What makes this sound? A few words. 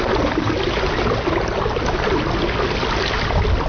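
kayak paddling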